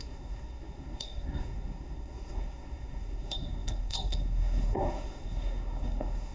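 Carving knife paring thin slices from a small block of jelutong: scattered crisp snicks and scrapes of the blade through the wood, with a sharper knock about four and a half seconds in, over a faint steady hum.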